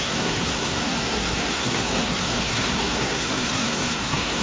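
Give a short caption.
Steady rushing cabin noise aboard a McDonnell Douglas MD-80 airliner in flight: air streaming past the fuselage mixed with the run of its rear-mounted engines, even and unchanging throughout.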